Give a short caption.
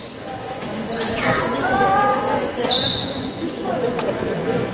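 Basketball court sounds in a large, echoing gym: sneakers squeak on the hardwood floor six or so times, a ball bounces, and voices call out across the hall.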